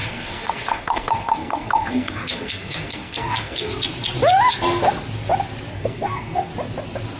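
Young puppy giving a short whimper that rises in pitch about four and a half seconds in, followed by a few brief faint squeaks. Before it comes a quick run of sharp clicks or taps.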